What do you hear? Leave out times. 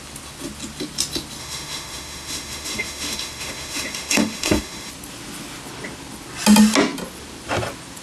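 Tableware being handled at a meal.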